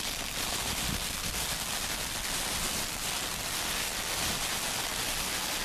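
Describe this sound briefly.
White cotton-gloved hands rummaging in and pressing a cardboard box of white packing filling.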